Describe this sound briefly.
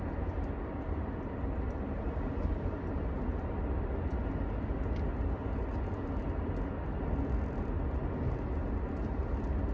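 Steady low rumble of a car's engine and road noise heard from inside the cabin while the car is driving.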